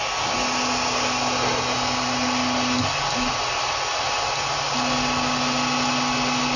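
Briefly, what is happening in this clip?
Tronxy XY2 Pro 3D printer homing.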